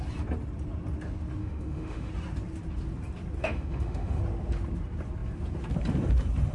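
Inside a 381 series electric limited express train moving slowly away from the station: a steady low running rumble with a faint hum, and a few heavier low thumps near the end.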